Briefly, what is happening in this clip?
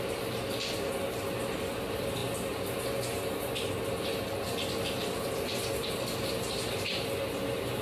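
Water running steadily from a bathtub tap, with short wet squelches and splashes as hands scrub a lathered head of hair.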